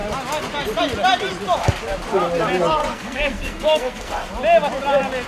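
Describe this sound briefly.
Several voices shouting and calling out across a football pitch during play, overlapping each other.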